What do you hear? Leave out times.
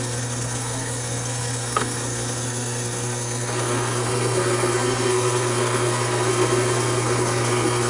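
Taig micro lathe running steadily with a constant motor hum, turning a mild steel workpiece.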